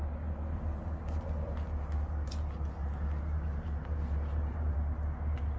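A vehicle engine idling: a steady low rumble, with a few faint clicks over it.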